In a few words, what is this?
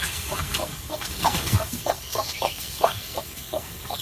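chick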